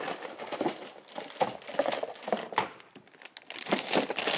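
Thin plastic bag crinkling and rustling as a chainsaw cylinder wrapped in it is handled, in irregular crackles that grow louder near the end.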